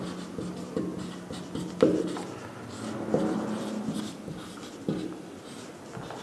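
Marker pen writing by hand on a white board: quiet, irregular scratching strokes with a few louder ticks.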